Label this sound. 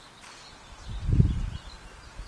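birds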